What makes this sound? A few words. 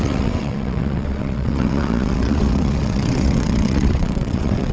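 kart engine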